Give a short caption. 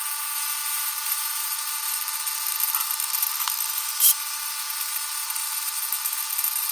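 Small electric vacuum pump running steadily with a buzzing whine as it pulls a vacuum on a chamber of timber lures soaking in polyurethane, drawing the air out of the wood. Several short hisses break in.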